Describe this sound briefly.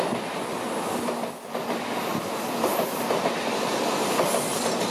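A Tokaido Shinkansen train running on the station tracks: a steady rumble of wheels on rail with clattering and scattered clicks over joints and points, under a faint steady low hum.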